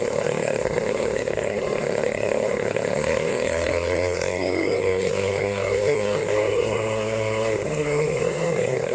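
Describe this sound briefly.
A homemade mini bike's small gas engine revving and pulling away, its pitch rising and falling.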